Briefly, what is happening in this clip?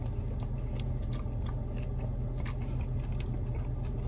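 Close-up biting and chewing of a folded Papadia pizza-dough sandwich.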